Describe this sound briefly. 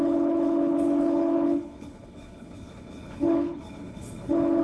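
ALCO RSD-1 diesel locomotive's air horn heard from the cab, sounding the grade-crossing signal.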